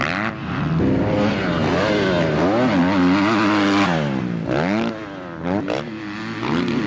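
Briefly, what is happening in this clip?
Pro Circuit Kawasaki KX250F single-cylinder four-stroke motocross bike, its engine revving up and falling back again and again, with several brief cuts where the throttle is shut off.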